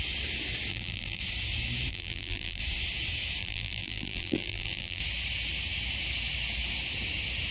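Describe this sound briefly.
Steady chorus of insects, a continuous high-pitched hiss that does not change.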